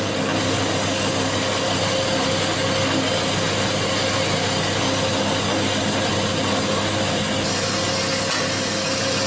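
Vertical band saw running with its blade cutting through a steel block: steady mechanical cutting noise with a constant hum under it, starting suddenly just after the start.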